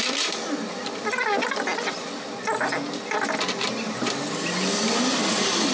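Small metal parts of a turbo wastegate actuator clicking and tapping as they are handled and fitted, in a few short sharp bursts. Under them runs a faint whine that rises and falls in pitch.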